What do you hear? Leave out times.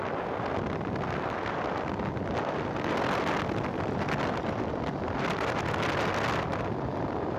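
Heavy wind buffeting the microphone of a motorcycle riding at speed, rising and falling in gusts, with the bike's running and road noise underneath.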